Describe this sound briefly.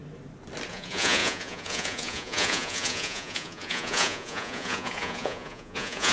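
Clear plastic bag crinkling and rustling as it is pulled off a car stereo head unit, in two long stretches with a short pause between them. A single sharp tap comes just before.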